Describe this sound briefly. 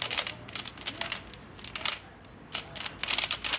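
A Moyu Weilong 3x3 speedcube being turned fast during a timed solve: a dense clatter of plastic layers clicking in quick bursts with short pauses.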